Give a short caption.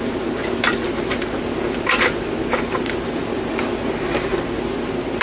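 Light plastic clicks and taps as a circuit board is seated in a plastic battery-charger housing.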